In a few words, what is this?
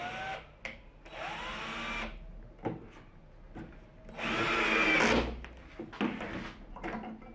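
cordless drill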